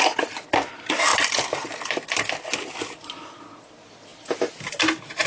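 Metal battery cells clinking and rattling against each other and on a hard surface as they are handled, in a run of sharp clinks, a short lull past the middle, then a few more clinks near the end.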